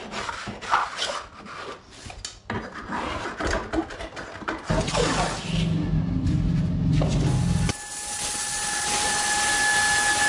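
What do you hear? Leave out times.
Handheld angle grinder cutting and grinding the edge of a countertop sink cutout: dense grinding noise with a steady whine.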